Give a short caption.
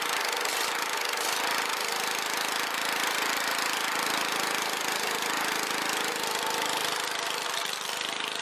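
Walk-behind lawn mower's small single-cylinder engine running straight-piped, with its muffler removed, loud and steady.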